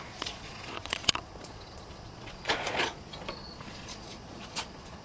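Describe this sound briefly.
Small stones clicking and clattering on a concrete step and in loose gravel as a toddler handles and drops them, in irregular bursts of sharp knocks and rattles.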